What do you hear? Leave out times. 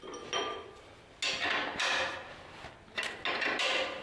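Hand wrench turning a nut on a trailer turntable-ring bolt in about six repeated working strokes, each a short metallic scrape and click, at uneven intervals. The nut is being worked onto a bolt whose thread is stiff or worn.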